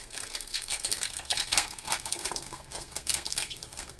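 Foil wrapper of a Panini Flux trading-card pack crinkling and crackling in gloved hands as it is peeled open and the cards are slid out. A dense, irregular run of quick crackles.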